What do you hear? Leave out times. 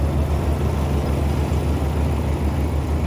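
Yanmar CA300S rice combine harvester running steadily as it harvests, its diesel engine and threshing machinery giving a continuous hum.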